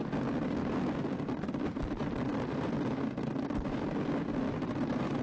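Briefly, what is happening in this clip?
Aerial fireworks in a dense barrage: shell bursts and launches follow so closely that they merge into one continuous loud roar with no gaps.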